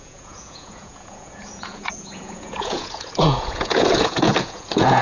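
A hooked snakehead thrashing and splashing at the side of a small boat. It is fairly quiet at first; from about two and a half seconds in comes a run of loud splashes and knocks.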